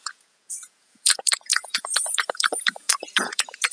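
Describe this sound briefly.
Close-up crunching and chewing of pretzels in the mouth, many sharp dry crackles.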